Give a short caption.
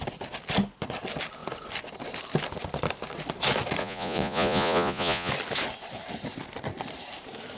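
Paperboard takeout box and its paper liner handled close to the microphone: the lid flapped open and paper crinkled and torn in dense crackling bursts.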